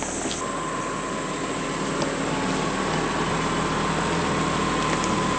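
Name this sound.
car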